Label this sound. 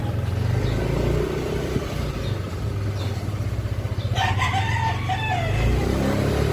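scooter engine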